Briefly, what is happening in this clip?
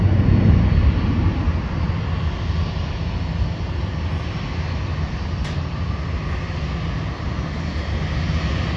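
Airbus A330-900's Rolls-Royce Trent 7000 turbofans running at taxi power as the airliner taxis close by.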